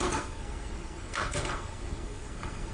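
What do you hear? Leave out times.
Typing on a Kaypro II computer keyboard: keystrokes in short irregular runs of clicks with pauses between.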